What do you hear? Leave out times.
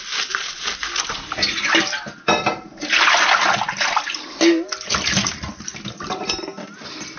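Water running from a spring-fed fountain tap to fill drinking-water containers, with irregular knocks and clunks as the containers are handled.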